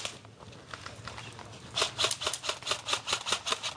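Airsoft rifle firing a rapid string of shots, several a second, starting about two seconds in.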